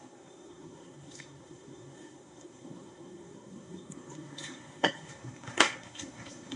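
Soy sauce being poured from a plastic bottle into a glass mixing bowl of sauce ingredients, with a wooden spoon stirring and a few sharp clicks and knocks against the glass, the loudest about five and a half seconds in.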